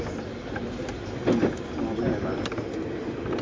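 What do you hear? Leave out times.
Paris Métro train running along the track, heard from the driver's cab: steady rolling and motor noise with occasional sharp knocks.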